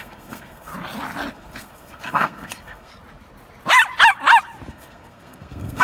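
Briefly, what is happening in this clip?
Small dogs barking in short, high yips while play-fighting.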